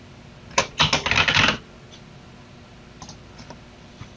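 Computer keyboard typing: a quick run of about ten keystrokes about half a second in, lasting roughly a second, followed by a few faint, scattered clicks.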